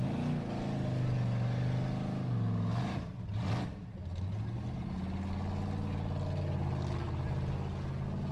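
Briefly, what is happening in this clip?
Formula Offroad buggy engine revving hard as the buggy climbs a steep dirt slope on paddle tyres. The revs swing up and down over and over, and the sound turns harsher.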